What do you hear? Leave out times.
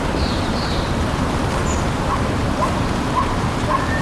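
Steady background murmur of an outdoor tennis crowd.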